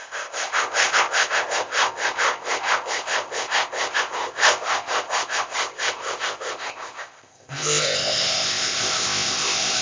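Hand sanding of a wooden model-boat sponson ride pad, sandpaper rubbing back and forth in quick even strokes, about four a second. About seven and a half seconds in, a shop vacuum switches on with a rising whine and then runs steadily.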